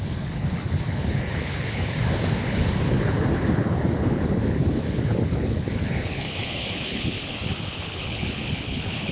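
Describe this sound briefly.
Rough sea surf breaking and washing up a sandy beach among rocks: a continuous rush that swells and eases as each wave comes in. Wind rumbles on the microphone.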